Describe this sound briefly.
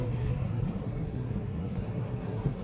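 2023 Jeep Compass 1.5 e-Hybrid driving on a snowy road.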